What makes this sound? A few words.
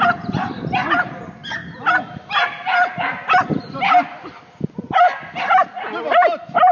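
dog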